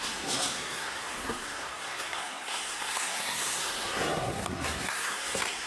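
Ice hockey skate blades scraping and carving on the rink ice, with several sharp clacks of sticks and puck. There is a longer, denser scrape a little past three and a half seconds in.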